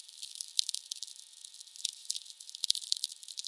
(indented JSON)
{
  "title": "County Rd 510 S, Morgantown, IN, USA - VLF atmos distances, late evening",
  "date": "2020-08-21 21:30:00",
  "description": "atmospheric \"births\" of tweeks, pings, and clicks through ionosphere in the countryside .. distant hums of noise floor reacting.",
  "latitude": "39.36",
  "longitude": "-86.31",
  "altitude": "195",
  "timezone": "America/Indiana/Indianapolis"
}